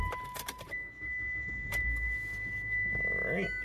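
A thump and a few clicks, then the 2010 Mitsubishi Galant's engine cranking and catching about two seconds in, settling into a steady idle. A thin, steady high tone runs through it.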